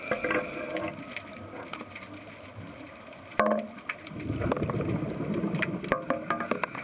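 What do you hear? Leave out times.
Scuba diver breathing through a regulator underwater: a short hiss as each breath is drawn.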